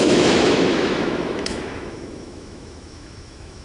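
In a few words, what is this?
rifle shot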